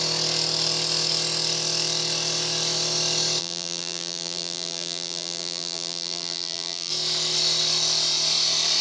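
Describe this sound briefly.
Woodmaster CNC wood lathe running as its motor-driven cutter head turns a wooden spindle: a steady motor hum under a constant hiss of cutting.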